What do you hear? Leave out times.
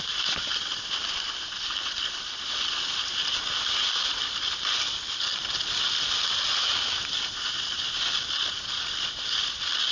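Skis hissing and scraping over snow while being pulled along by a dog, with short rough scrapes throughout.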